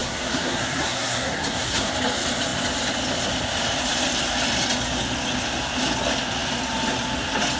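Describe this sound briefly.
Heavy diesel earthmoving machinery running steadily.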